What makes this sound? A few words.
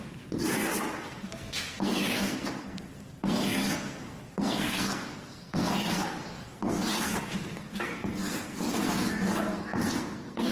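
chalk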